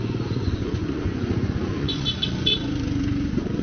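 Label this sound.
motorcycle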